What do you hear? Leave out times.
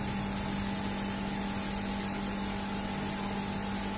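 Steady electrical hum with a hiss, unchanging throughout, with no bird calls or other events.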